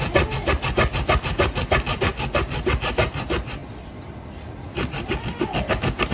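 Hand saw cutting through a motorcycle's black plastic rear fender in quick back-and-forth strokes, about three to four a second. The strokes pause briefly a little past the middle, then resume.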